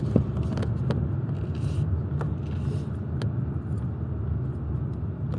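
Car interior noise while driving: a steady low rumble of engine and tyres, with a few sharp clicks and rattles, mostly in the first second or so.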